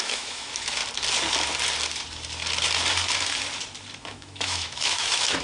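Rustling and crinkling of the treatment table's headrest cover and clothing as hands shift and position a patient's head, with faint scattered clicks and a low steady hum in the middle.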